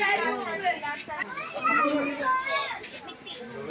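Children and other visitors talking, their voices overlapping.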